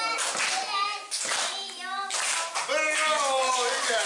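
Clapping from a small audience, with a child's high voice over it.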